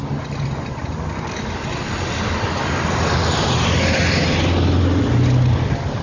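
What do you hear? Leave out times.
Street traffic: a motor vehicle's engine humming nearby.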